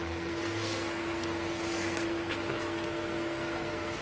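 Steady low background hum with a faint, single steady tone that stops about four seconds in; no distinct tool or impact sounds.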